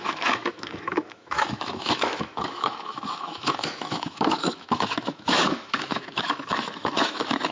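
Trading-card foil packs and their cardboard hobby box being handled: crinkling foil with irregular clicks and taps as the packs are pulled out and stacked.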